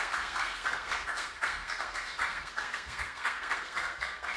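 A small congregation applauding, many hands clapping steadily and easing off slightly toward the end.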